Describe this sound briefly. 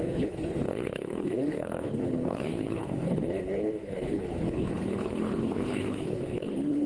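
Onboard sound of a 2003 Honda CR250R's single-cylinder two-stroke engine being ridden hard on a dirt track. It revs up and falls off again and again, the pitch rising and falling through corners and over jumps.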